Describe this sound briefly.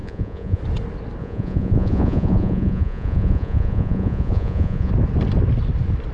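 Wind rushing over the microphone of a camera moving along on a bicycle.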